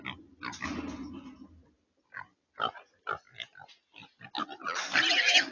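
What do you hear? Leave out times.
Trapped feral hogs grunting as they run about a corral trap.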